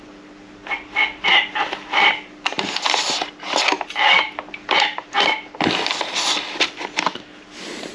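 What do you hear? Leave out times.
Mercury 3.5 hp four-stroke outboard being turned over by hand with its recoil starter rope, pulled in short slow tugs: irregular clicks and rattles from the starter and engine. The engine is being brought round to the flywheel timing mark for a valve clearance check.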